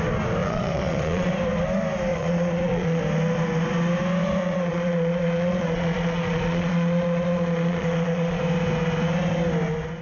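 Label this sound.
drone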